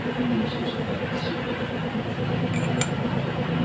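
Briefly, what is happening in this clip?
Steady low mechanical hum.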